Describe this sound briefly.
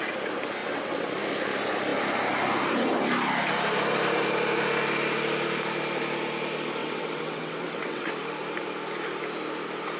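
An engine passes by.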